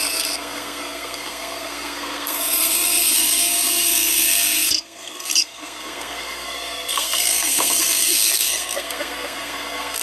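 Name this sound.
wood lathe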